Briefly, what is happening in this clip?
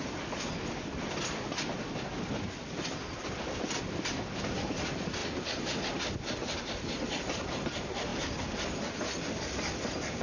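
Steam-hauled passenger train running, heard from a carriage window: a steady rumble and rush with irregular clicking of the wheels on the track.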